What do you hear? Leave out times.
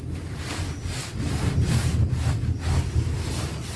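A cloth rubbed hard back and forth over wet wooden floorboards, in quick rhythmic wiping strokes.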